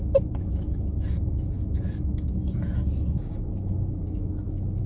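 Close-up mouth sounds of chewing food, faint wet clicks over a steady low hum inside a car. A few short vocal "mm" sounds come right at the start.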